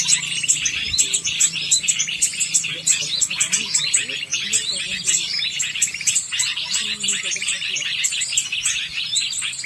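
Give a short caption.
Dense, continuous chirping and twittering of small songbirds, a recorded lure call played from a phone to draw birds onto lime sticks.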